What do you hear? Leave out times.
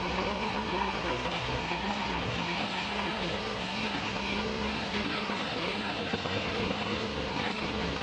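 Steady running noise of a diesel-hauled passenger train, heard from an open coach window: a continuous drone with several held tones over wheel and air noise.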